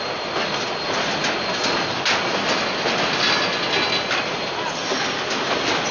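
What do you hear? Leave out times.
Freight trains passing each other at a junction: wagons rolling by with a continuous rumble and a steady run of clicks and clatter from the wheels over rail joints and switches.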